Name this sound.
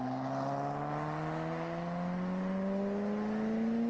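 car engine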